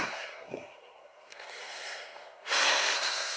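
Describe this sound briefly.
A hiker's heavy breathing while climbing a steep hill path.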